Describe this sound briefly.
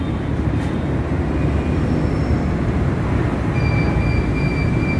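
Steady low rumble of running machinery.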